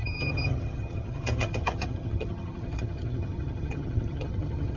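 Truck engine idling with a steady low rumble heard inside the cab. Two short high beeps right at the start, then a run of sharp clicks about one and a half to two seconds in as the heater control knobs are turned.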